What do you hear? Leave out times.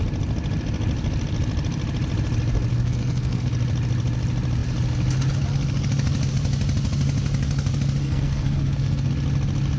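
A boat's engine running steadily beneath the listener.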